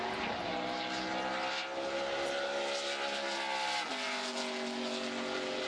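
NASCAR stock car's V8 engine running at speed, its pitch climbing steadily and then dropping sharply about three and a half seconds in as the car passes close by, continuing lower as it pulls away.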